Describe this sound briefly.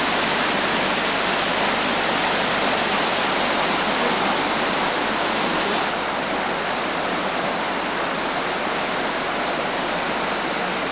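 Rocky mountain stream rushing over stones and small cascades.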